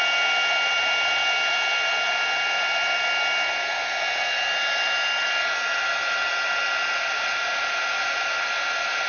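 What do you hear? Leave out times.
Electric heat gun running steadily while heating a low-temperature solder joint.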